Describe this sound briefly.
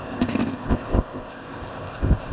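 The single-cylinder two-stroke engine of a 2021 Husqvarna TE250i dirt bike revving up and falling back again and again while riding trail, with occasional sharp knocks from the bike over rough ground.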